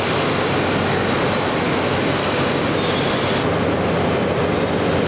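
Steady, loud running noise of a West Kyushu Shinkansen Kamome (N700S) train standing at the platform, its onboard equipment and cooling blowers running at rest. A low hum sits under an even hiss, and the hiss thins about three and a half seconds in.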